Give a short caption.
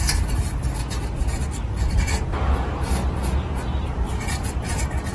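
A fingertip rubbing and smoothing JB Weld epoxy along the welded edge of a transmission pan: soft, scratchy rubbing strokes coming on and off, over a low steady hum.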